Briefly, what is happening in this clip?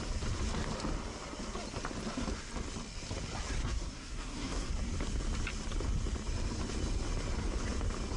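Mountain bike riding down a dirt trail: a steady rumble of tyres over the ground, with frequent clicks and rattles from the bike, and wind buffeting the camera microphone.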